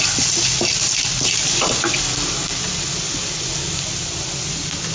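Tempering spices (dried red chillies, curry leaves, cumin, pepper and crushed garlic) sizzling in hot oil in a kadai while being sautéed to drive off the raw smell. The sizzle eases slightly and is broken by a few sharp clicks, one of them about five seconds in.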